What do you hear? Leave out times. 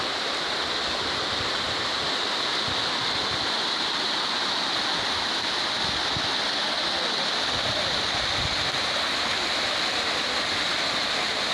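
Fast-flowing brown floodwater rushing past and churning around tree trunks: a steady rush of water.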